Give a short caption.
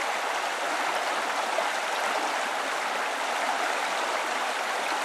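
Water pouring steadily from a pipe outlet and splashing into a bucket of water.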